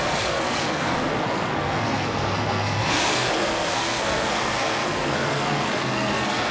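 Monster truck engine revving and running hard across the dirt, over a constant din from the stadium. The loudest moment comes about three seconds in, as the truck reaches the row of crushed cars.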